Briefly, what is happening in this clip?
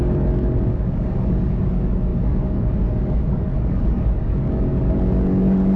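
VW Golf GTI TCR's turbocharged four-cylinder engine heard from inside the cabin, pulling hard at high speed with a steady drone.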